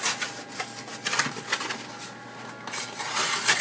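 Cardboard food box being pulled and torn open by hand: several short bursts of rustling and scraping, the loudest near the end.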